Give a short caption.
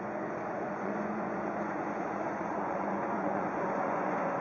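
Steady hum of city traffic.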